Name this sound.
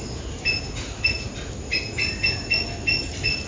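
animal call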